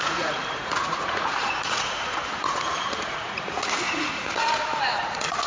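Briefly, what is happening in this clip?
Pickleball play: sharp pops of paddles striking the perforated plastic ball, at irregular intervals throughout, from this court and neighbouring ones, over indistinct voices.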